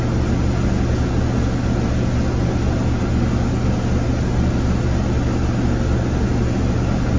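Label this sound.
pliers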